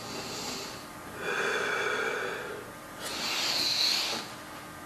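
A man breathing audibly and deeply while holding a floor stretch: two long breaths, the second one louder and hissier.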